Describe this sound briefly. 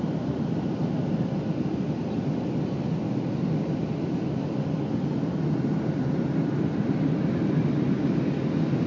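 Steady engine and airflow noise heard inside the cabin of a Boeing 737-800 climbing after takeoff, from its CFM56-7B turbofans, with a faint steady hum tone under it.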